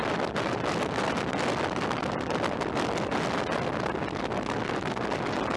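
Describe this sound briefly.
Heavy wind buffeting the microphone at the open window of a fast-moving vehicle, mixed with the vehicle's road noise, loud and steady.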